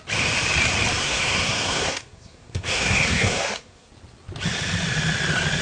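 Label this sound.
drill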